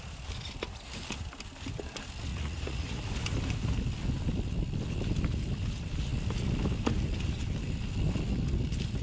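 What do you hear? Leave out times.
Wind and motion rumble on the microphone while moving, with scattered clicks and rattles.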